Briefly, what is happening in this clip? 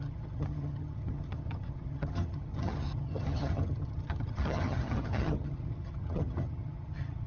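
Catamaran kayak being pushed up over a pickup's tailgate into the truck bed.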